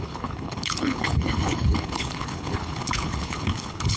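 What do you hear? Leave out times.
Close-miked wet chewing and lip-smacking of someone eating rice and chicken curry by hand, with many small clicks and a few dull low thumps.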